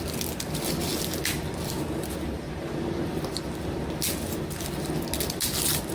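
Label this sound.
food preparation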